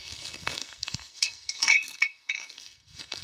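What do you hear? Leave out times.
Old glass bottles clinking against each other in three short bursts of ringing pings while being pulled from the ground and put into a wicker basket, over the crackle and rustle of dry moss and twigs being handled.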